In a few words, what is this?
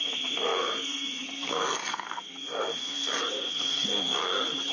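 frog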